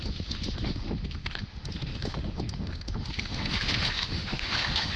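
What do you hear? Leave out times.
Wind buffeting the microphone in a steady low rumble, with small splashes and clicks as a small fish is pulled splashing from the water on a fishing line.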